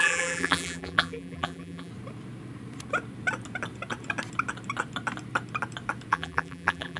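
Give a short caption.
A man's stifled laughter.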